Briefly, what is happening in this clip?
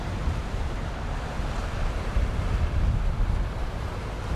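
Ocean waves breaking and washing in rough surf, a steady rushing noise that swells and eases, with wind buffeting the microphone in gusty low rumbles.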